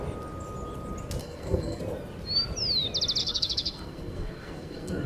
Sound effects > Natural elements and explosions
thunder storm / tomenta de truenos electrica
tormenta electrica de dia en san javier. grabado con roland r26. Recorded with a Roland R26.
tormenta, argentina, storm, tormenta-electrica, thunder, field-recording, truenos, cordoba, nature